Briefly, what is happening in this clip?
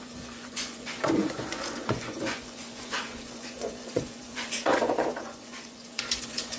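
Kielbasa sizzling faintly under the glass lid of an electric skillet, over a steady low hum, with scattered clinks and knocks of kitchen dishes and utensils about a dozen times.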